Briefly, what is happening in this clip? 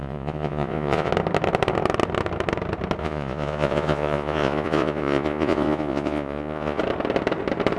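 Rocket noise from Space Shuttle Endeavour's ascent: the solid rocket boosters and main engines make a continuous rumble full of rapid crackling that swells and eases. It is loud enough to overload the small camera's microphone.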